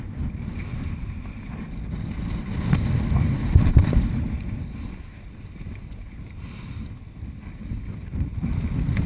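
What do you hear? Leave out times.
Wind buffeting the microphone on a sailing yacht's deck, swelling and easing in gusts, with the rustle and flap of sail cloth being gathered in by hand.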